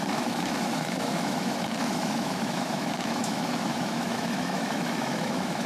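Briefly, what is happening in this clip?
Several alcohol-burning racing kart engines idling together in a steady drone while the karts sit lined up on the track.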